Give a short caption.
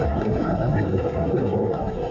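Scuba diver's exhaled bubbles from the regulator, heard underwater.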